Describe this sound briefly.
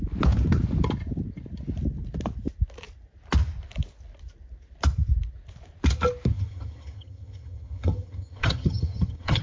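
Small hatchet chopping and splitting short firewood rounds: a string of sharp chops and cracks at irregular intervals.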